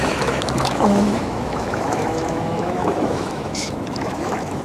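Water splashing and sloshing around a landing net as a hooked rainbow trout is drawn in at the water's edge, with wind rumbling on the microphone for the first couple of seconds and a short splash near the end.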